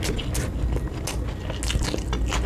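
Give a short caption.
Close-miked eating: a person chewing and biting food with wet mouth sounds and frequent crisp crunches, irregular and continuous.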